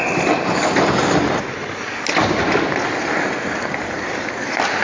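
Ice hockey skates scraping and gliding on the rink ice, with two sharp clacks of hockey sticks, about two seconds in and near the end.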